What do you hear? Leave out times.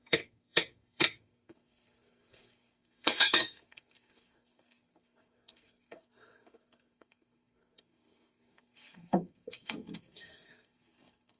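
Metal-on-metal blows: a pipe wrench used as a hammer striking a brass ball valve to tap it down onto the pipe.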